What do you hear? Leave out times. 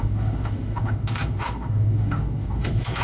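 Scattered light metallic clicks and clinks, some in quick little clusters, over a steady low hum: metal parts and tools knocking together during hands-on engine work.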